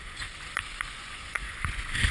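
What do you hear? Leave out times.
Handling noise from a hand-held GoPro Hero HD in its housing.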